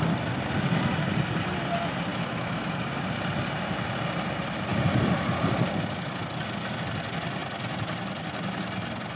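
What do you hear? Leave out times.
Massey Ferguson 240 tractor's diesel engine running hard under load, straining to pull a stuck trolley heavily loaded with wheat straw.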